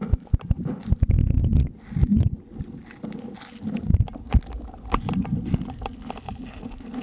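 Handling noise on the camera's microphone: low rumbling with irregular knocks and scrapes as the camera is jostled and brushed against fur and grass.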